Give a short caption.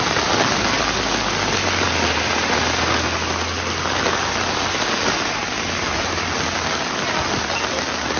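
Heavy rain falling steadily on pavement and road, a continuous hiss.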